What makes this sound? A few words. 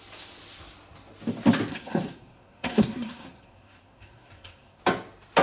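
cupboard door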